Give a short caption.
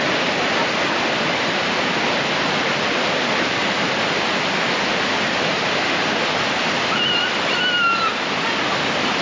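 Waterfall rushing steadily, an even hiss of falling water with no let-up.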